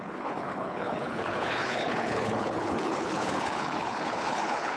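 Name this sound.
conveyor machinery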